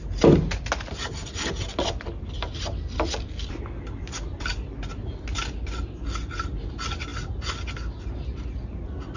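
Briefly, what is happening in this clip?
Machete blade scraping along a thin cane strip: short, irregular rasping strokes.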